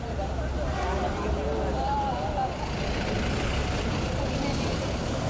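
Outdoor street ambience: a steady low rumble of road traffic with people's voices in the background.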